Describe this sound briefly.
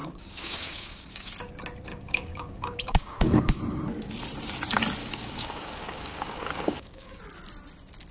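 Close-miked kitchen sounds.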